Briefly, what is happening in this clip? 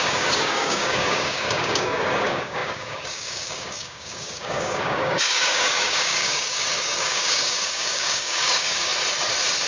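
Oxy-fuel cutting torch hissing steadily as its flame heats a wrapped steel collar.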